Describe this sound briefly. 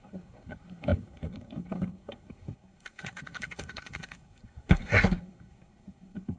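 Water splashing and hollow knocks and thumps against a small boat's hull and deck as a wet dog is pulled from the water and scrambles aboard.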